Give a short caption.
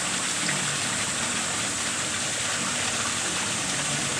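Steady rush of running water in a zoo otter pool.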